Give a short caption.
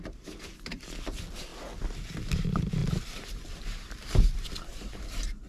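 Handling noise of tools and hands working at an open air handler: scattered clicks, knocks and scraping at an irregular pace, some of them sharp.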